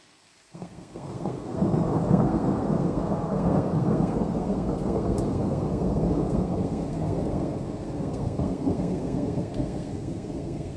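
Thunder: a sudden crack about half a second in, breaking into a long, loud, low rolling rumble that carries on and slowly eases.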